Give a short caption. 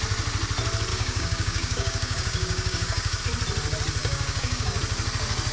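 Honda RS150 motorcycle's single-cylinder engine idling with a steady, even throb.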